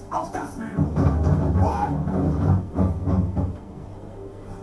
Moabit, Berlin, Deutschland - klaus störtebeker in den spenerstuben
klaus störtebeker in den spenerstuben; spenerstuben, spenerstr. 29, 10557 berlin